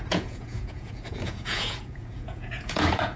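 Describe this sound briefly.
Boston terrier panting as it noses around plastic laundry baskets on a carpet, with scattered short knocks and scuffs.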